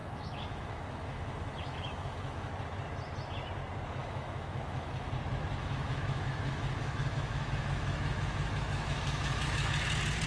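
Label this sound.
diesel locomotive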